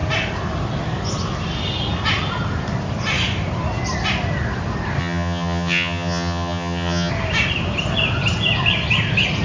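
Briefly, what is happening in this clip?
Birds chirping and calling in many short notes.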